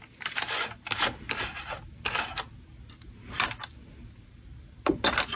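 Plastic battery cap being twisted off the end of a Carat Bong ver. 3 lightstick handle: a string of short, scratchy strokes of the threads turning and hands on the plastic, with one sharp click about three and a half seconds in.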